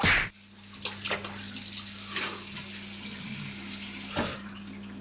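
A tap running into a bathroom sink while hands scoop and splash water onto a face, several splashes standing out, over a low steady hum. A sharp loud knock comes right at the start, and the water noise drops about four and a half seconds in.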